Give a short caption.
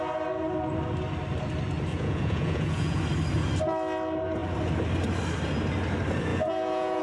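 Diesel locomotive engine running and growing steadily louder as it approaches, its air horn sounding two long blasts, a short one and a long one: the standard grade-crossing signal.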